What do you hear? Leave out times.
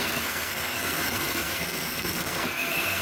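Wood lathe running with a steady motor hum while a hand-held turning chisel cuts into the spinning wood, a continuous scraping.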